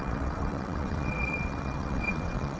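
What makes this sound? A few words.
ambient noise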